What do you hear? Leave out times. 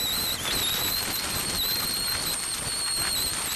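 Chainsaw running at high revs with a high-pitched whine.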